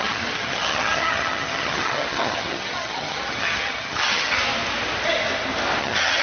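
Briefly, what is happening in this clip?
Ice hockey game play in a rink: skates scraping the ice and sticks and puck clacking, with repeated sharp hits and thuds and players' and spectators' voices.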